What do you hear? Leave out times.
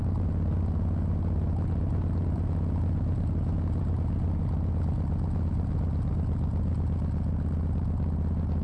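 Harley-Davidson 124-cubic-inch V-twin engine accelerating hard.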